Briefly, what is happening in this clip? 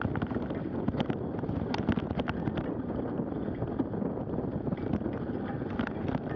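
Bicycle's knobby tyre rolling along a road, with wind rushing over the microphone.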